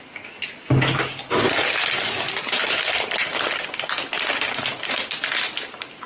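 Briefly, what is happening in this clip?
Plastic food packaging crinkling and rustling as groceries are rummaged through in a cardboard box.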